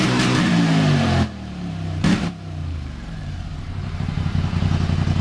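Polaris Scrambler XP 1000 ATV engine on its stock exhaust, revved for about two seconds, blipped once more, then settling to a steady idle. It echoes in a closed garage and has a lot of bark.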